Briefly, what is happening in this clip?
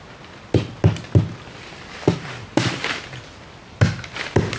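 Wood being chopped with a hand tool.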